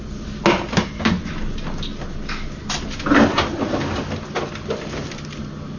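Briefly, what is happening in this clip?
A metal sheet pan of waffles being set into a freezer drawer among frozen bags: several scattered knocks and clatters of the pan and freezer contents.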